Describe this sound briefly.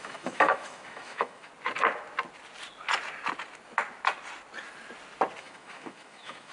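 Thin dry wooden floor poles knocking and clattering against one another as they are shifted into place by hand, with footsteps on the loose poles. The knocks come irregularly.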